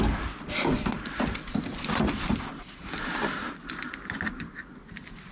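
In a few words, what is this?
jumper cables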